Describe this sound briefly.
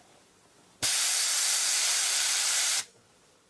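Compressed-air blow gun blasting air onto the back plate of a LEGO pneumatic switch to blow off degreaser and old lubricant.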